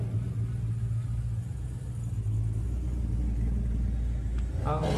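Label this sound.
car engine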